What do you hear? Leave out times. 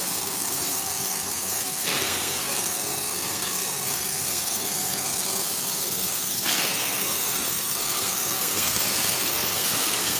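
Gantry CNC cutting machine's torch cutting through steel plate: a loud, steady hiss.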